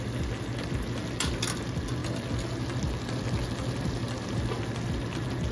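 Taro leaves in coconut milk simmering in an open wok, a steady even bubbling with a faint low hum under it and two light clicks about a second in. The laing is being cooked down until the coconut milk dries and turns oily.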